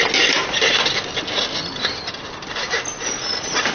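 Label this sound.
reeds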